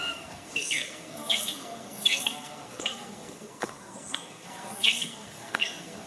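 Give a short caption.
Infant macaque crying.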